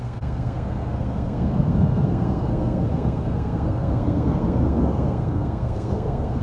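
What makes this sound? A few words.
traffic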